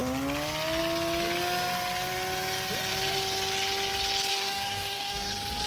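Stunt motorcycle engine revved hard just at the start, then held at high revs, its pitch creeping slowly higher and staying up.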